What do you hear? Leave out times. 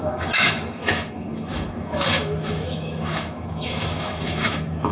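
A hand rubs and tosses boiled colocasia pieces in a dry spice-and-flour coating on a stainless steel plate, making soft rubbing and scraping sounds.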